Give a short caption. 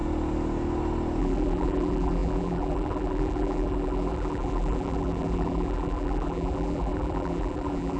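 F.B Mondial Pagani 300 motorcycle engine running under way over wind noise.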